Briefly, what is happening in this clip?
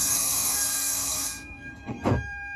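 Train standing at a station platform, heard from inside.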